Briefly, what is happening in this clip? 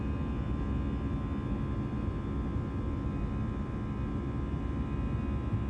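Airliner's wing-mounted turbofan engines running at takeoff power, heard from inside the cabin during the takeoff roll.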